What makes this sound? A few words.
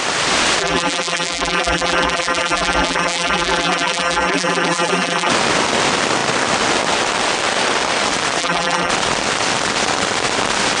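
rain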